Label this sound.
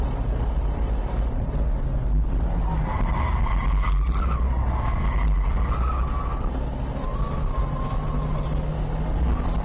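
car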